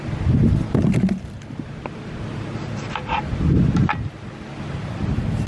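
Cut potato pieces dropping into a cardboard box: a few separate dull thuds with sharper knocks, about four in all, over a low steady rumble.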